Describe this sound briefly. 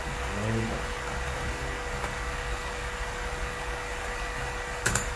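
Steady microphone hiss and electrical hum with a faint constant tone, and a few light computer-keyboard clicks.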